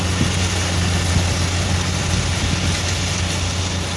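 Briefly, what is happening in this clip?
Kubota rice combine harvester's diesel engine running steadily at working speed as it cuts rice, a constant low drone.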